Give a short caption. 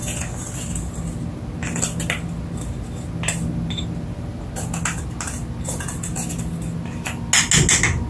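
Small plastic spoon scraping and tapping in a plastic compact of crushed eyeshadow: scattered faint clicks and scrapes.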